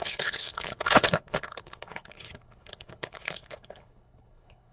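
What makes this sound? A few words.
card pack wrapper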